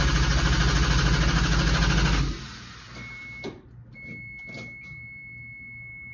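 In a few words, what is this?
car engine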